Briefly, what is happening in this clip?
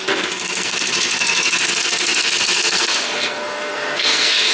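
Wood lathe spinning a green wood bowl blank while a turning tool cuts away the outer bark: a rough scraping rasp of steel on wood.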